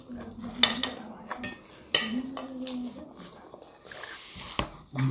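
Metal fork scraping and clinking against a ceramic plate as salad is scooped up: several short strokes, about a second apart.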